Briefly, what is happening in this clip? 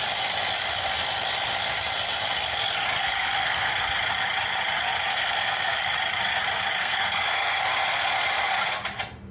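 Simulated piston-engine sound from an RC model plane's onboard sound module, played through a small speaker. The engine note runs steadily and shifts in tone a few times.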